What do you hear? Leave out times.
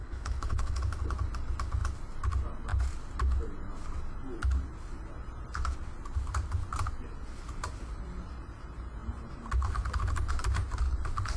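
Typing on a computer keyboard.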